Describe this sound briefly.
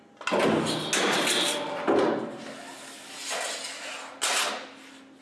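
Sheet steel being slid and set on a mechanical guillotine shear's table.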